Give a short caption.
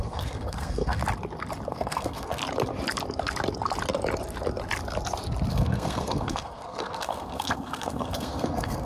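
Rottweiler chewing on a treat right at the microphone: irregular loud crunches and cracks with wet chewing between them.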